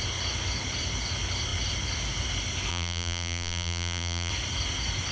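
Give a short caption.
Night insect chorus: several steady high-pitched trills at different pitches, one of them pulsing evenly, over a faint low rumble.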